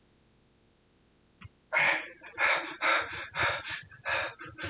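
A man breathing hard from the exertion of weighted squats: a quick run of heavy, gasping breaths, about two a second, starting about two seconds in.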